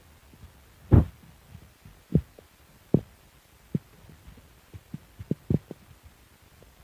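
Soft, irregular low thumps and taps, about a dozen of them, the loudest about a second in: a baby's hand patting and handling a cardboard board book on a rug.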